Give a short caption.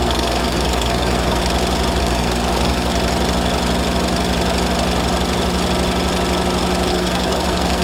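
A steady mechanical-sounding drone: several fixed tones over a constant hiss, unchanging throughout.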